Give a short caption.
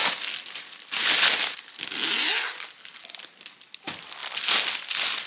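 Clear cellophane gift wrap crinkling loudly in several bursts as it is gathered and cut with scissors.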